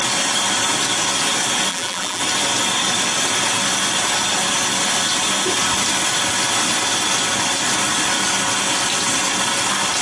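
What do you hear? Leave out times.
Shower running steadily, the spray hissing and splashing onto soaked clothes and the tiled stall.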